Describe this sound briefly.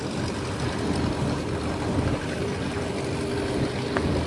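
Wind buffeting the microphone over open water.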